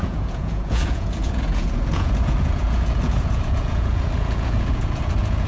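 Water taxi's engine running steadily under way, a low rumble, with one brief rush of noise about half a second in.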